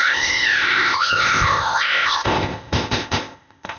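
A high, wavering scream lasting about two seconds, then a quick run of knocks on a door about three seconds in.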